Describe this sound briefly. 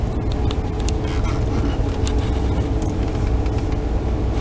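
Steady low rumble of a car driving slowly, engine and road noise heard from inside the cabin, with a few faint scattered clicks.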